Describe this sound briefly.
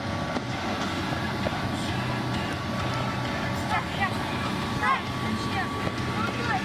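Children's short shouts and calls over a steady murmur of outdoor background noise and a faint constant hum.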